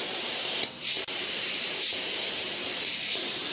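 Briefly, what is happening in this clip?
Airbrush spraying paint: a steady hiss of compressed air.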